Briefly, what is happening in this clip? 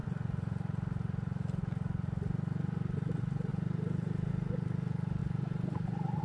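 Motorcycle engine running at a steady cruise, heard from the rider's seat: an even low drone with rapid firing pulses.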